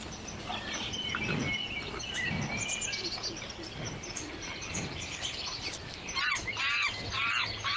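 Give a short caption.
Forest ambience full of small birds chirping and calling.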